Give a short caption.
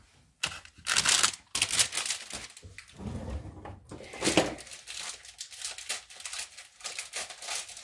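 Plastic cookie dough package being torn open and handled, with irregular crinkling and tearing sounds.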